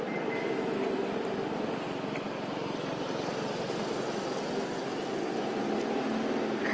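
A motor vehicle engine running steadily, a constant low drone with a few faint clicks near the end.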